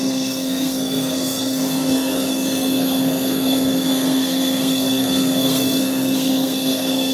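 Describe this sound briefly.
The air blower on a homemade metal-melting furnace running steadily: a constant motor hum under a rush of air.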